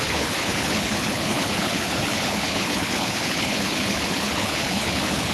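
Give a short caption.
Water spilling over a low weir step into a pool: a steady rushing hiss.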